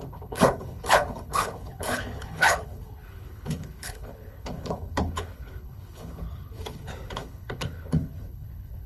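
A run of sharp clicks and knocks, about two a second for the first three seconds, then fainter scattered ones and one sharp click near the end: tools and parts being handled during hand assembly work.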